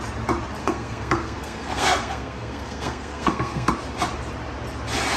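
Knife cutting a jackfruit in a plastic bowl: a string of faint clicks and ticks as the blade works through the fruit, with a short rasping swish about two seconds in and a longer one near the end.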